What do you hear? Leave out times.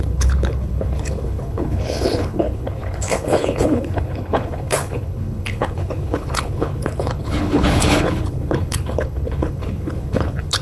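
Close-miked chewing and crunching of mouthfuls of spicy Lao rice-noodle salad (tam khao poon) with raw vegetables, many short crisp crunches and mouth clicks in quick succession.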